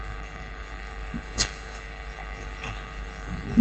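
A few scattered computer keyboard keystrokes, a handful of short sharp clicks with a small cluster near the end, over a steady electrical hum.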